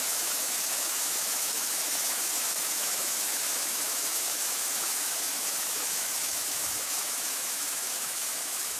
Lugar Diseminados, Alicante, Espagne - Bolulla - Espagne - Font dels Xoros
Bolulla - Espagne
Font dels Xoros
Cascade de Xoros
ZOOM F3 + AKG C 451B
12 July 2022, 17:00